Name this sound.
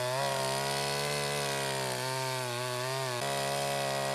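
chainsaw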